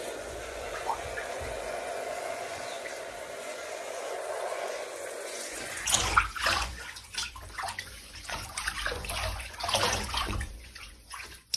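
Shower spray pouring steadily onto wet clothing, then from about five and a half seconds in irregular splashing and sloshing of water.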